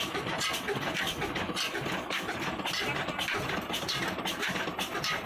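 Old Ruston Hornsby diesel engine running steadily under load, driving a centrifugal water pump by flat belt, with a sharp even clacking about three to four times a second over a low rumble.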